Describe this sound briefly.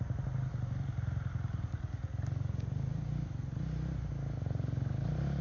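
2015 Husqvarna FC250 dirt bike's four-stroke single-cylinder engine running as it is ridden.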